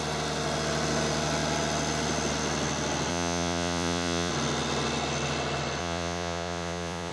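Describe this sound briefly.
Tractor engine idling steadily.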